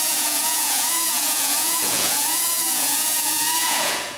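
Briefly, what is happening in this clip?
Four 64 mm electric ducted lift fans (T-Motor F100 motors) whining loudly, their pitch wavering up and down as the flight controller fails to hold the model steady.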